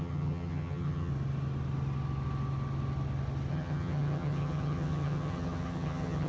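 Light helicopter's engine and rotor drone heard inside the cabin in steady cruising flight: an even, unbroken low hum with fainter steady tones above it.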